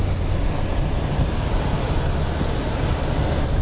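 Car driving steadily along a paved road, heard from inside the cabin: an even low engine and tyre rumble.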